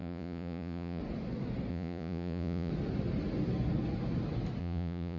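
Steady low rumble of the Rokumon sightseeing train running, heard from inside a passenger car; it swells a little in the middle.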